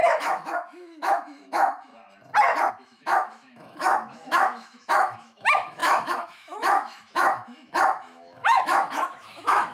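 An Australian Shepherd and a small grey shaggy dog barking at each other, a steady run of sharp barks about two a second, as they compete for their owner's attention.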